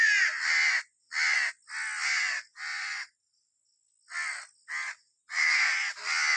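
Crow cawing repeatedly: about eight harsh caws, four and then four more after a pause of about a second.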